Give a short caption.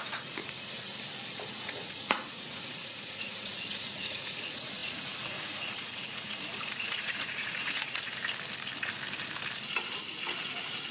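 A few light knocks.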